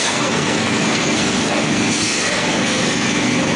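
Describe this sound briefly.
Egg tray pulp moulding line running.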